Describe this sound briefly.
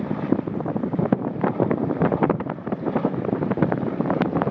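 Wind buffeting the microphone in uneven gusts, with a helicopter flying at a distance.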